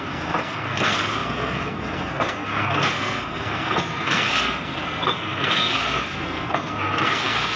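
Belarus 510 tractor's diesel engine running hard under load, working to pull an overloaded trolley whose wheels are sunk in soft ground.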